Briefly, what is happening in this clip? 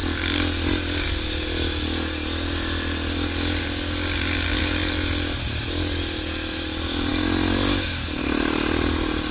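Dual-sport motorcycle engine running under way on a sandy dirt track, its pitch rising and falling with the throttle.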